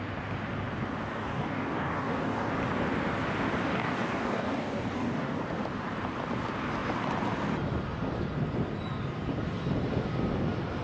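Steady outdoor rumble of construction-site machinery and vehicles, swelling a little midway, with no distinct single event.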